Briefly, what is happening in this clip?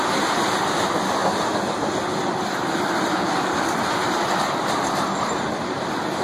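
Freight train tank cars rolling past close by, a steady rumble and rattle of steel wheels on the rails.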